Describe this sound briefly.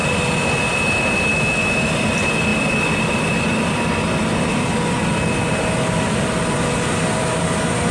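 2012 John Deere S660 STS combine running while parked: a steady engine and machinery sound.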